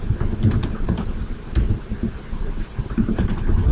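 Computer keyboard typing: a run of quick keystrokes in irregular clusters as a short command is entered.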